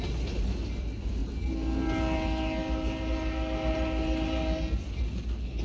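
Train air horn sounding a long chord-like blast of about three seconds, starting about one and a half seconds in, with a second blast beginning near the end. Under it, the steady rumble of the train rolling on the rails.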